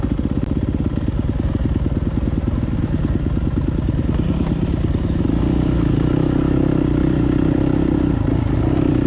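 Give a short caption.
Motocross motorcycle engines running and revving.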